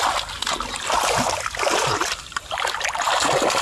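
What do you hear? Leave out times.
Hands splashing and sloshing through shallow, muddy paddy water among rice plants while groping for fish, in irregular bursts.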